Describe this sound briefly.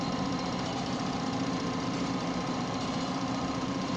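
Impact pulverizer and its cyclone blower grinding sawdust: a loud, steady industrial machine noise with several held tones over a dense rushing hiss.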